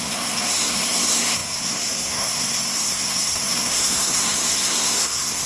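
Steady high hiss of sawmill machinery running.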